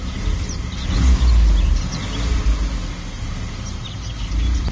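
Car engine blipped on the accelerator, swelling louder about a second in and settling back to a steady idle. Birds chirp faintly in the background.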